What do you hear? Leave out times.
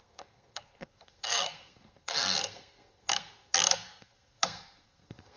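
M5 screw being tightened into a plastic bracket with a 3 mm hex driver. There is a run of faint ticks.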